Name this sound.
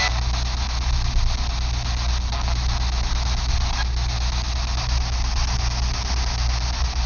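hum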